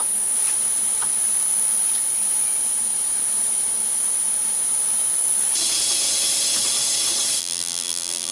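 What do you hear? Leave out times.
Myford ML7 metal lathe running under cut, turning a metal bar, a steady machine noise with a high whine.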